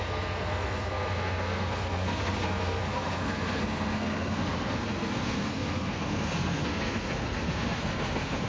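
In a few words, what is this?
freight train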